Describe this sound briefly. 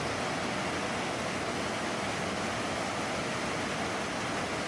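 Small stream's running water: a steady, even rush with no breaks.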